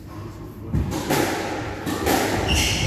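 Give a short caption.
Squash rally: the ball struck hard by the rackets and smacking off the court walls several times, with short squeaks of court shoes on the wooden floor.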